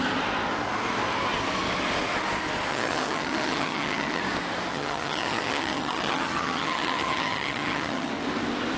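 Engines of a pack of winged stock cars racing together at a steady level, their pitches rising and falling, with tyres squealing at times.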